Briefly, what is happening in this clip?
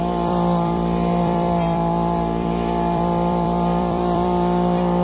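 Husqvarna 322L two-stroke trimmer running at a steady speed with its steel blade spinning, the engine note holding one even pitch throughout.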